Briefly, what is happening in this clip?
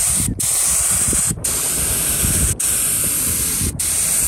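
Gravity-feed air spray gun hissing steadily as it lays a coat of paint on a motorcycle fuel tank.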